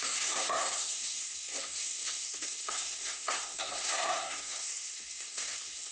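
Spoon stirring and scraping basmati rice through hot ghee in an aluminium pressure cooker, in repeated strokes over a steady sizzle: the rice is being sautéed in the fat before the water goes in.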